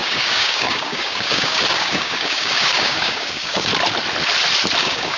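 Dragon boat crew paddling in unison: paddles striking the water about once a second over a steady rush of water, with wind on the microphone.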